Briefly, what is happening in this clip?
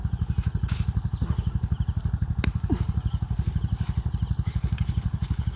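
A cleaver-like knife digs into dry soil among carrot plants, giving a few sharp scrapes and knocks.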